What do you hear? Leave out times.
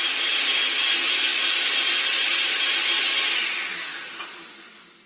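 Countertop blender with a glass jar running at full speed, blending hot coffee with butter and MCT oil, with a steady high whine over the churning.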